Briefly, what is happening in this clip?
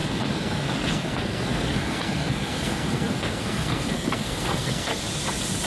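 Small steam tank engine number 51241 working a short goods train.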